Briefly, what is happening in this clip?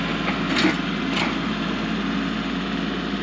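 Kubota L3301 tractor's three-cylinder diesel engine running steadily, with a few sharp clanks.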